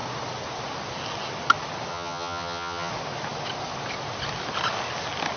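Steady high-pitched drone of insects, with a sharp click about one and a half seconds in and faint clicks and creaks of saddle tack as a rider mounts the horse near the end.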